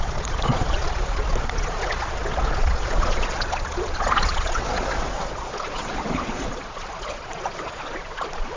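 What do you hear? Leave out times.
Shallow mountain creek running over rocks, a steady rush of water with occasional light splashes.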